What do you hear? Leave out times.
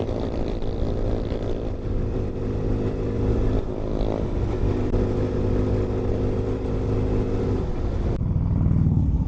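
Small 125cc single-cylinder motorcycle engine pulling hard at high revs, with wind rushing over the helmet camera. The engine note changes in steps a couple of times.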